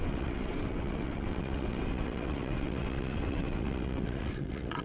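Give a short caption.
Wind rushing over the microphone in flight under a paraglider, a steady low buffeting.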